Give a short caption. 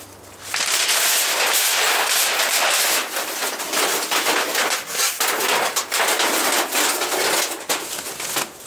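A few sharp metal clinks as a stainless tent stove and its flue pipe are fitted together.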